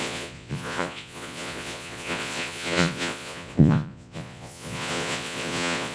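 Clear plastic gift-wrap film crinkling and rustling as it is handled and gathered around a potted plant, with a sharp, louder crackle about three and a half seconds in.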